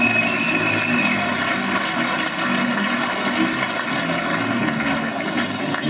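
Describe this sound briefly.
A loud, steady rushing noise like running water.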